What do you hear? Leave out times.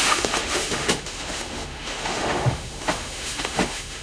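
A soap-loaded sponge being squeezed and kneaded by hand in a basin of sudsy water: wet squelching and the fizz and crackle of thick foam. There are two longer stretches of hissing foam, with scattered short squishes between them.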